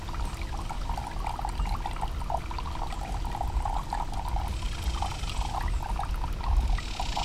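Water trickling and splashing down a small faux-rock cascading garden fountain, with a low rumble underneath.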